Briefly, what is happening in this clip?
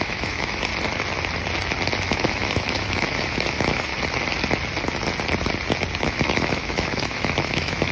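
Steady rain falling: a dense, even patter of many small drops over a continuous hiss.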